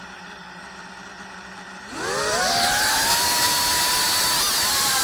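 FPV quadcopter's brushless motors and propellers idling low for about two seconds, then a rising whine as the throttle comes up for takeoff, settling into a loud, steady high-pitched whine with brief dips in pitch near the end.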